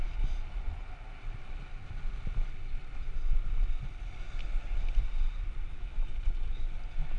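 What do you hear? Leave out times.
Wind buffeting the microphone of an action camera on a moving bicycle: a low, uneven rumble that swells and drops in gusts.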